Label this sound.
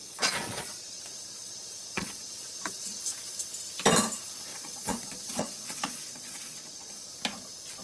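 water tap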